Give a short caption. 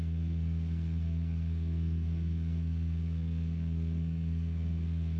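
Cessna 152's four-cylinder Lycoming engine and propeller running steadily at climb power, heard inside the cockpit as a loud, even drone.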